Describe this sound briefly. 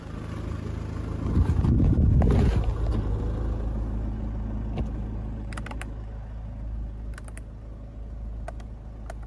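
Ford Mondeo Mk4's 2.0 TDCi four-cylinder diesel engine idling steadily.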